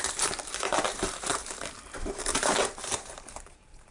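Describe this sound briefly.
Plastic mailer bag crinkling and rustling in irregular bursts as a cardboard kit box is worked out of it.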